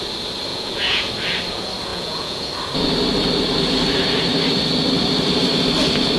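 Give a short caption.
Portable gas stove burner lit under the cauldron: a couple of faint clicks.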